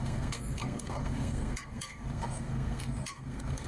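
A few sharp clinks and knocks, three or four in all, over a steady low hum.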